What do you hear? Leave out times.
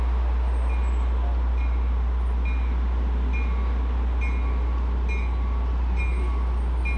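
Caltrain train at the platform: a steady low rumble.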